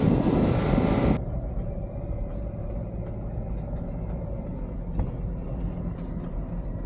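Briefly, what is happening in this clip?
Jeep Wrangler JK's V6 engine running as it drives through snow, with tyre and wind noise.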